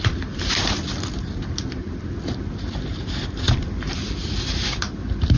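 Plastic toy parts being handled and pressed together: a few light clicks as the tube frame pieces fit, and a louder dull knock near the end as a foot piece goes on.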